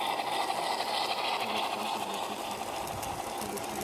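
G-scale model locomotive running past on garden-railway track, its electric motor and gears giving a steady whirr.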